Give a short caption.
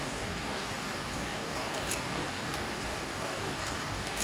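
Steady hiss of factory-hall background noise, broken by several short sharp clicks of small metal valvetrain parts being set into a cylinder head and its parts fixture.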